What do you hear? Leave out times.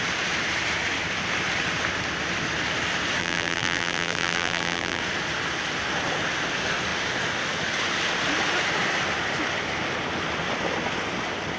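Steady rush of water heard from inside a car driving through a flooded street, its tyres churning through the floodwater.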